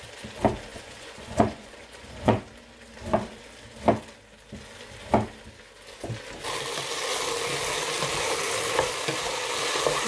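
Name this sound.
knife chopping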